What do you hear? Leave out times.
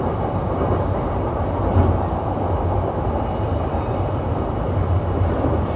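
Running noise inside the motor car of an E233-3000 series electric train: a steady rumble of wheels on rail.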